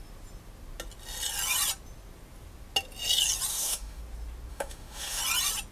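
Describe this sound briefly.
A Wusthof chef's knife drawn heel to tip across a Kramer glass whetstone in single sharpening strokes.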